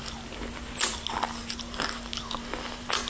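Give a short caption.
Close-up biting and chewing of a small fired-clay teacup: sharp, irregular crunches and snaps as pieces of the clay break between the teeth.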